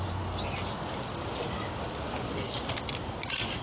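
Wire clothes hangers scraping and clicking along a metal rack as T-shirts are pushed aside, a few short sharp scrapes with the loudest near the end.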